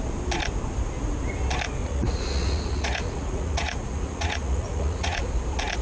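About eight light clicks from a Canon 5D Mark IV's controls as photos are scrolled through on its rear screen, with a single low knock about two seconds in, the loudest sound.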